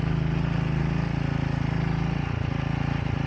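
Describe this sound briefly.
Grillo walk-behind tractor's engine running steadily under load while its rotary tiller churns through the soil.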